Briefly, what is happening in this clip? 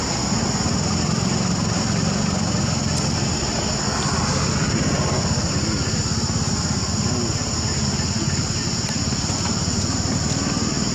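Steady, high-pitched drone of insects, with a low rumble underneath.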